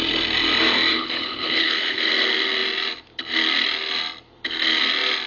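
A turning tool cutting a spinning ash blank on a wood lathe: a steady shearing hiss of shavings coming off over the lathe's running hum. The cut stops briefly about three seconds in, again about a second later, and near the end as the tool is lifted off the wood between passes.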